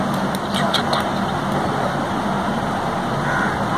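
Steady background noise with a faint low hum, and a few faint clicks in the first second or so.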